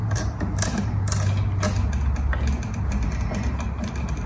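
Small irregular clicks and ticks of stiff electrical wire and a plastic wire nut being handled as wires are twisted together and capped.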